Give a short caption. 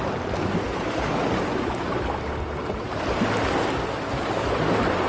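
Small lake waves lapping and washing over a pebble and stone shore, a steady wash that swells and eases from moment to moment.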